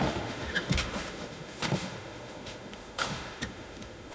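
Badminton rackets striking a shuttlecock back and forth in a rally: about five sharp hits, each a second or so apart, over the low hum of an arena crowd.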